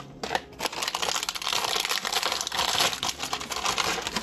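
Plastic packet of seasoned nori seaweed crinkling and rustling as it is handled, a dense crackle of small clicks that builds about a second in and stops just before the end.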